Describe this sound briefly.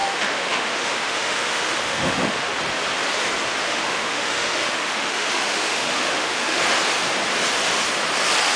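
Rough sea breaking against a stone seawall at a big spring tide: a steady rush of surf and spray.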